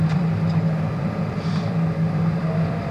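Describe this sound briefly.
Green-and-yellow John Deere tractor's diesel engine running steadily under load, heard from inside the cab as a constant low drone.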